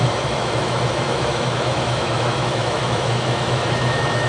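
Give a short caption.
Steady machinery and ventilation noise inside the engineering space of a Knox-class frigate's steam propulsion plant: an even, unbroken rush with a low hum and a thin, steady high whine.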